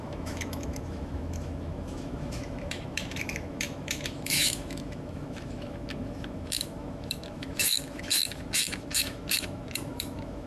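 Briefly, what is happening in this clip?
Hand socket ratchet clicking as bolts are run in and tightened on the engine's underside.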